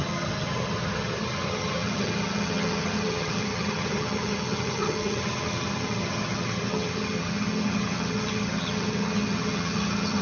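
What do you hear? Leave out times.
Hitachi Zaxis 200 crawler excavator's diesel engine running steadily as the machine digs, a deep, even drone.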